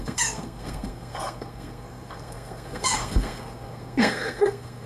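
A squeaky beer-can-shaped dog toy squeaking about five times at irregular intervals as a Labrador puppy chews it.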